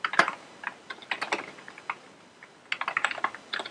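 Typing on a computer keyboard: scattered keystrokes, a pause of about a second in the middle, then a quick run of keystrokes near the end.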